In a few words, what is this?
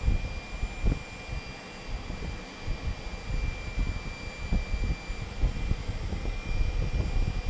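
burner can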